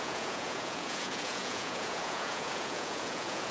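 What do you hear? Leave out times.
Steady rushing noise of a helicopter in flight, heard from inside the cabin: engine, rotor and wind blended into a dense, even hiss.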